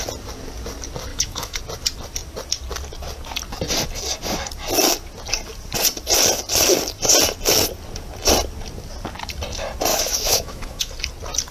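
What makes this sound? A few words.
chewing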